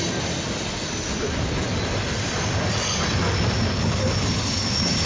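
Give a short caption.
Loaded coal train's steel hopper cars rolling past at speed: a steady rumble and clatter of wheels on rail, with wheel squeals coming and going. The squeals are high-pitched throughout.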